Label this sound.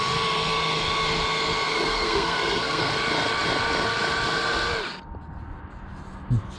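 power tool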